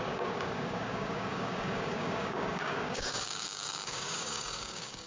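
A few clicks and knocks of handling, then about three seconds in a MIG welding arc strikes and crackles with a steady hiss.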